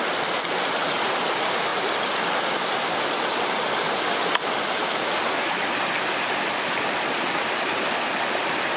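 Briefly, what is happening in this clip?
Running stream water flowing steadily.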